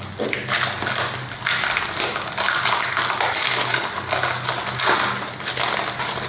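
Packaging of a masking set crinkling as it is opened by hand, a run of irregular crackles starting about half a second in.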